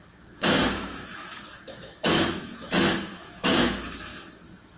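Four loud, sudden thuds, irregularly spaced, each dying away within about half a second.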